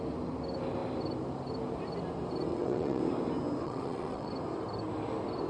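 Open-field ambience: a steady low rumble with insects chirping in short, regular pulses about twice a second.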